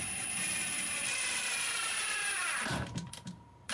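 Cordless driver drill driving a coarse-thread wood screw into a timber plank at clutch setting 2. The motor whine runs steady, then drops in pitch as the screw bites and stops just before three seconds in. A few short clicks follow, and the drill starts up again near the end.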